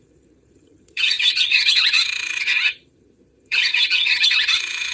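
Audubon plush parrot toy playing its built-in recorded bird call twice, each call lasting about a second and a half, with a short pause between.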